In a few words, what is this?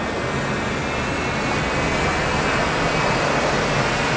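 car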